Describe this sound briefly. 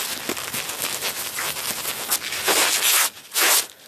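Fast scratchy rubbing and crinkling of a cardboard tube handled right against the microphone.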